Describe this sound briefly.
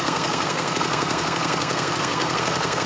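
Homemade table saw with a 24-inch circular blade ripping a long timber beam lengthwise, with a steady cutting hiss over the machine's fast, even running beat.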